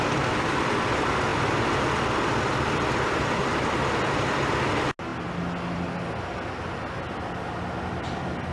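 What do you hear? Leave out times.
Diesel engines of utility bucket trucks running steadily.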